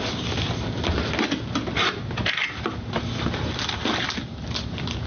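A cardboard retail box being opened and its packaging handled: a continuous rustle of cardboard and crinkling plastic, with many small crackles and scrapes.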